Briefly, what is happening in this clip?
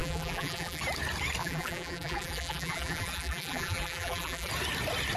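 Small waves of the river lapping and trickling against a boat's side, over a steady low rumble.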